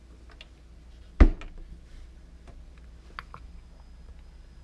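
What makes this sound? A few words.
door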